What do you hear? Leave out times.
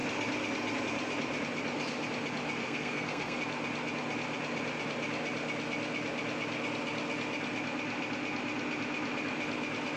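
Napkin paper folding machine running steadily: a dense, even mechanical noise with a low hum.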